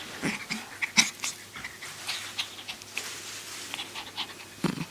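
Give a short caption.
A small puppy panting and snuffling quietly in rough play, mouthing at a hand, in short irregular puffs.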